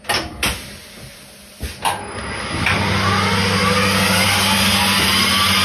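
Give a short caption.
DIY four-axis CNC milling machine's end mill cutting metal on a rotary-table part.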